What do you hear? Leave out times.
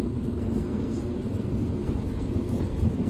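Car driving over unpaved dirt ground, heard from inside the cabin: a steady low rumble of engine and tyres.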